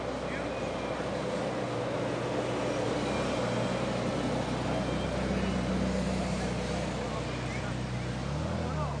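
Ferrari California's V8 engine running at low speed as the car drives slowly past, with a slight rise in pitch near the end.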